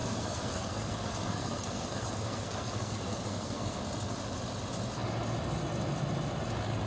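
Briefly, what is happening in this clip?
Mahindra Arjun Novo 605 DI-i tractor's diesel engine running steadily with a mounted Balkar B-525 combine harvester, a constant low hum.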